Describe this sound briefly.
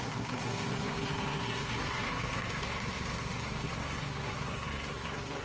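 Yanmar YM1610D compact tractor's diesel engine idling steadily.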